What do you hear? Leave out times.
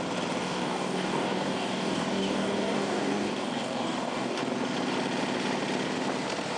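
Steady driving noise of engines and tyres on the road, heard from inside a car following a group of motorcycles, with a low steady hum throughout.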